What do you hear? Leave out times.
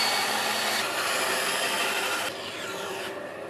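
Bandsaw running and cutting through a thick round of willow log, a steady machine hum under the noise of the blade in the wood.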